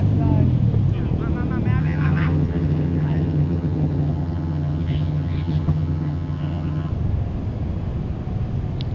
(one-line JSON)
{"title": "Jalan Solok Pantai Peringgit, Melaka, Malaysia - Evening football", "date": "2017-11-12 18:30:00", "description": "It was a breezy Sunday and decided to watch a daily football match set by the players who live nearby. The house is just around and decided to just walk to the field. Also wanted to test the DIY windshield made out from socks. Not suitable for outdoor recordings but the football match is enjoyable to watch.", "latitude": "2.23", "longitude": "102.26", "altitude": "8", "timezone": "Asia/Kuala_Lumpur"}